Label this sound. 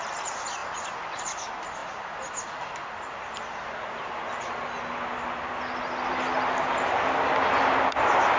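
traffic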